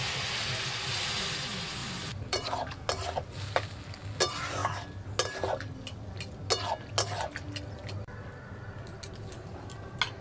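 Water poured into a hot steel wok of fried spiced banana stem and potatoes hisses and sizzles for nearly three seconds. Then a steel spatula scrapes and clinks repeatedly against the wok as the curry is stirred.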